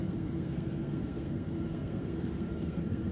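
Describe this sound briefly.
Cabin noise of a Boeing 737-700 with its CFM56 jet engines running steadily at low power, a constant hum with a steady low tone and a faint high whine.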